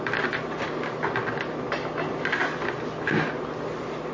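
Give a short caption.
Handling noise from gloved hands working a knot in heavy 800 lb monofilament leader.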